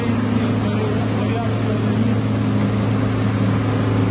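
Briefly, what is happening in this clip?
A fire engine's motor running steadily at pumping speed to feed a hose line.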